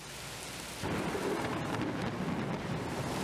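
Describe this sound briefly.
Heavy rain pouring onto pavement.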